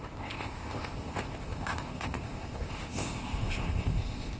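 Low steady hum of a small fishing boat's engine running slowly, with a few sharp clicks about two seconds in.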